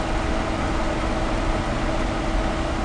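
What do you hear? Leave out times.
Car driving on a road.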